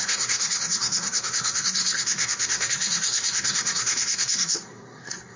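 Sandpaper rubbed on the edge of a basswood model-rocket fin in quick, even back-and-forth strokes, shaping the fin's edge. The sanding stops abruptly about four and a half seconds in, leaving one faint click.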